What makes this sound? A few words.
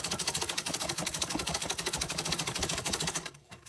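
sewing machine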